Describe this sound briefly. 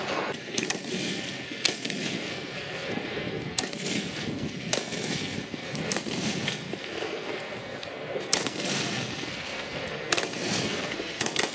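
Several Heckler & Koch G3A3 7.62 mm battle rifles firing single, semi-automatic shots from a firing line.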